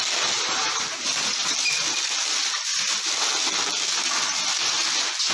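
Plastic wrapping on a chair seat crinkling and rustling steadily as it is handled.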